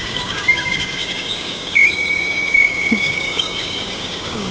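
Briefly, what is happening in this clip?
Woodland ambience.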